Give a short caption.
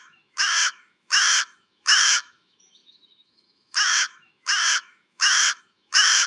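Carrion crow cawing.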